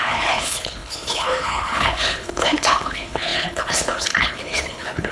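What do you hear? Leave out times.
A woman whispering faintly close to the microphone, with a couple of small clicks.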